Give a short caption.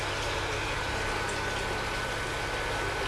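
Aquarium filter and water pump running steadily, water trickling and splashing in the tank, with a low steady hum underneath.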